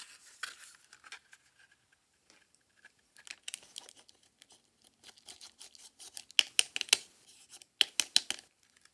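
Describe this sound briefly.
Hands opening and handling a hard plastic case and tapping yellow powder out of it onto slime: clusters of sharp clicks, rattling and crackling with short pauses between.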